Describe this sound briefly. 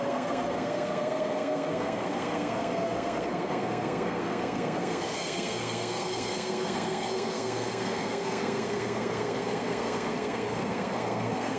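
Eight-car Meitetsu 3700 and 3500 series electric train pulling out of an underground station platform and passing close by. The wheels run loudly on the rails, and the motor whine rises in pitch as the train gathers speed.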